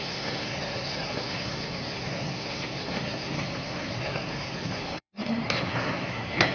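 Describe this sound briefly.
Stuffed kachori deep-frying in hot oil in an iron kadhai on a low flame.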